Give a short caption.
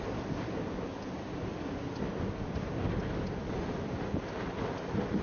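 Strong, gusty inflow wind of a supercell buffeting the microphone; the uploader guesses it at 50 to 60 mph.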